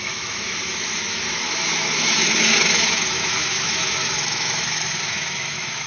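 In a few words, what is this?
vehicle engine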